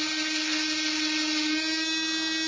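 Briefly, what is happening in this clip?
Spindle motor of a small DIY GRBL CNC machine running with a steady high whine.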